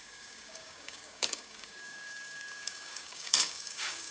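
Onion and tomato masala sizzling in oil in a pan, with two sharp clicks, the second and louder about three and a half seconds in.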